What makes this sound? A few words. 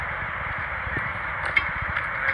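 background noise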